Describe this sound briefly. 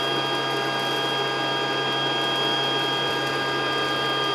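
Casdon toy Dyson DC14 vacuum cleaner's small battery-powered suction motor running steadily with a high whine, just after being switched on, as its nozzle sucks up hole-punch paper dots.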